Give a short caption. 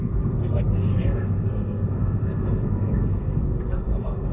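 Steady low rumble of a car driving, engine and tyre noise heard from inside the cabin, with voices talking on and off over it.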